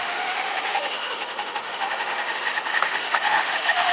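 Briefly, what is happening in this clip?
1:24 scale model tram running on garden track: a steady grinding, rasping run of its wheels and drive on the rails.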